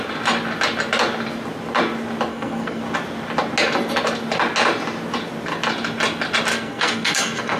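Wing nut being tightened by hand on a shutter bolt, with irregular metallic clicks and rattles from the corrugated metal hurricane shutter panel as it is worked. A faint steady hum runs underneath.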